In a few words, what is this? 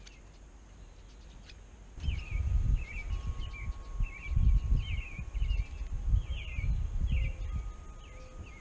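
bird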